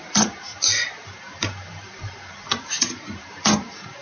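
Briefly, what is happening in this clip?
About a dozen faint, irregular clicks of computer keys, typed and pasted in short bursts over a quiet room.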